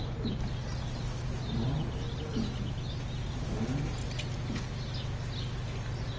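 Small birds chirping again and again over a steady low hum.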